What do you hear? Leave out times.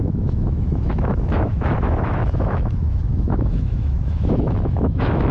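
Strong wind buffeting a body-worn action camera's microphone.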